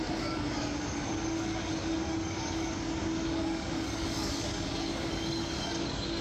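NS VIRM double-deck electric multiple unit pulling into the platform: a steady rolling rush of wheels on rail with a steady low hum and faint high-pitched tones over it. The sound cuts off abruptly near the end.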